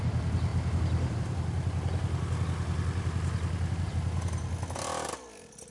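Motorcycle engines running at low revs as the bikes ride slowly, a steady low rumble. It breaks off about five seconds in, just after a short burst of noise.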